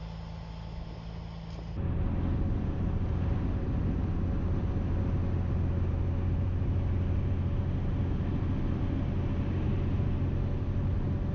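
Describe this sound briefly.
Dodge Ram pickup heard from inside the cab.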